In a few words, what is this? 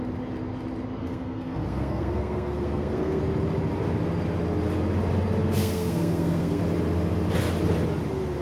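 bus engine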